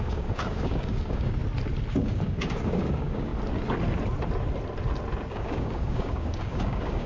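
Small boat under way: its motor running under a heavy rush of wind on the microphone, with scattered knocks and splashes from the hull meeting the water.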